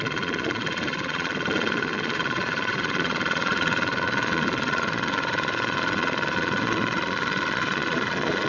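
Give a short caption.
Kubota RT155 single-cylinder diesel engine of a two-wheel tractor running steadily under load, pulsing rapidly, as the rice-laden tractor is stuck in deep mud.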